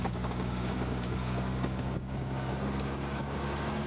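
Auto-rickshaw engine running steadily as the vehicle drives along, a constant engine hum under an even rushing noise from the road and air.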